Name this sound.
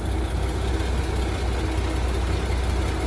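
truck engine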